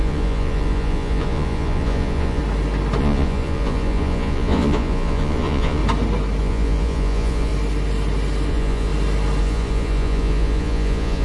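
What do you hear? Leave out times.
Hitachi Zaxis 210F excavator's diesel engine running steadily as it works a load into a dump truck.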